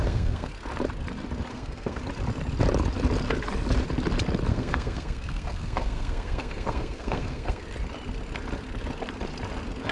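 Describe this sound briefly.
Mountain bike ridden down a dirt trail: tyres rolling over rough ground with constant rattling and clattering of the bike, over a heavy low rumble.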